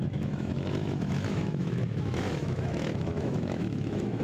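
Motocross dirt bike engines running and revving, loud and steady with brief surges.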